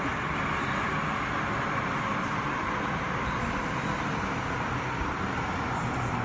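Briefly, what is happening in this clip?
MTR Tseung Kwan O line M-Train running, heard from inside the carriage.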